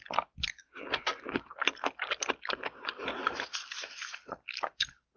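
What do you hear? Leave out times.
Close-up biting and chewing of a whole steamed Korean zucchini, in bursts of clicking mouth noises with short pauses between them.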